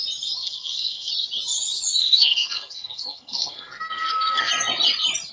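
A flock of goldfinches twittering in a dense, continuous chorus of high chirps, with a short rustle about four and a half seconds in.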